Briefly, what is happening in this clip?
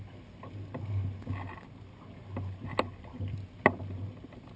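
Sea kayak in choppy water.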